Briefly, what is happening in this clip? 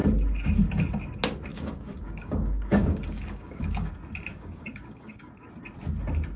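Hands and a stubby screwdriver working inside a sheet-metal furnace cabinet, backing out a small sheet-metal screw from the transformer mount. Scattered clicks and taps, with rustling and rubbing against the wiring and the cabinet.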